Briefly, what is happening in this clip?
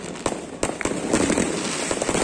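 Dense barrage of fireworks and firecrackers going off, many crackling pops and bursts overlapping without a break.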